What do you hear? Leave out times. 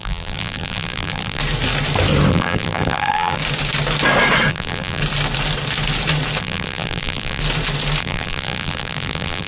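Steam boiler-room ambience: a steady crackling hiss over a low hum.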